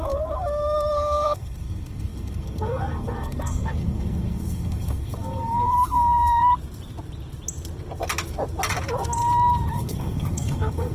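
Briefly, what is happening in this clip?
Hens clucking, with a few drawn-out calls now and then, while they peck at feed in a hanging plastic feeder; many sharp taps of beaks come through between the calls.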